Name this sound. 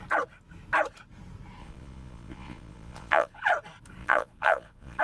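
dog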